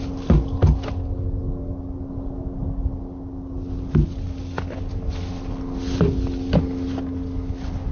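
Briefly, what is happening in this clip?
Footsteps through dry grass and snow, with wind on the microphone and a steady low hum underneath. Five sharp knocks stand out.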